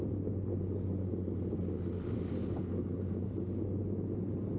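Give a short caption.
A steady low engine drone, holding one pitch.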